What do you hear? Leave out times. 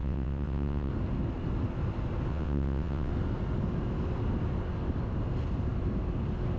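A vehicle engine drones as it sets off.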